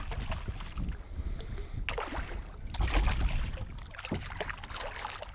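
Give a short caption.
Hooked redfish thrashing and splashing at the surface beside a kayak, in several short bursts, over a steady low rumble of wind on the microphone.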